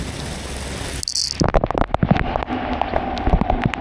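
Pop-up lawn sprinkler spray head running: water spraying with a steady hiss, turning about one and a half seconds in to an irregular patter of drops.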